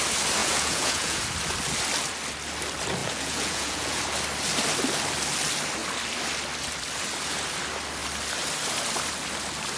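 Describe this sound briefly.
Sea water rushing and splashing along a moving boat's hull, with wind buffeting the microphone and a steady low hum from the boat's engine underneath.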